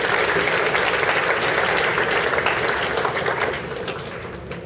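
Audience applauding, dying away about four seconds in, with a few last scattered claps near the end.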